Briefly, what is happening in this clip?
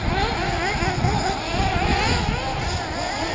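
Several 1/8-scale nitro RC buggy engines racing at once, their pitch rising and falling over and over as they rev up and down around the track.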